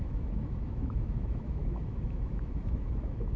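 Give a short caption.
Steady low underwater rumble ambience, with a few faint small clicks and bubbly flicks scattered through it.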